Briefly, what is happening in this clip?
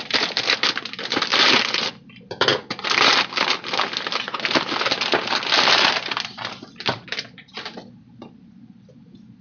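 Clear plastic packaging bag crinkling and rustling as it is cut open with scissors and a boxed kit is pulled out of it. The handling is dense and continuous.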